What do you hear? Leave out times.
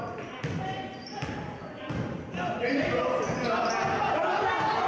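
A basketball bouncing on a gym's hardwood floor, with voices calling and shouting across the echoing hall during play.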